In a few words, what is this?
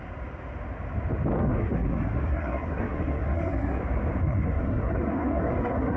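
jet engine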